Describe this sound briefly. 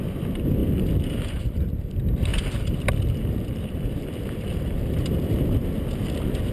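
Downhill mountain bike running fast over a dirt trail, heard as a steady, heavy wind rumble on a helmet-mounted camera's microphone together with tyre and frame rattle. A few sharp clicks from the bike come through.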